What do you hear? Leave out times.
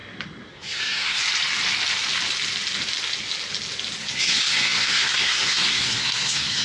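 Beer-battered crappie fillets sizzling in a hot frying pan.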